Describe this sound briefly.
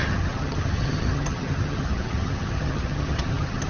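A few faint, scattered computer-mouse clicks over a steady low hiss from the microphone.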